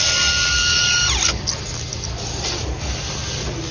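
Cordless drill spinning a wooden stock through a steel dowel plate to shave it into a round dowel. A steady high whine over a hiss falls away about one and a half seconds in, leaving a softer, even hiss.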